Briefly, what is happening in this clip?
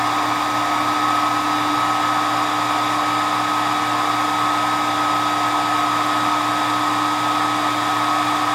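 Algolaser DIY kit 5 W diode laser engraver running while it cuts 2.5 mm plywood.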